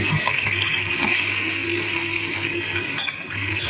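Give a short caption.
Electric mini food chopper running with its blade chopping kiwi pieces and dates.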